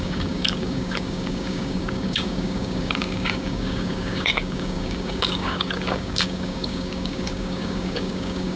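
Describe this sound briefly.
Scattered small clicks and taps at an irregular pace, a few of them sharper and louder, over a steady low electrical hum.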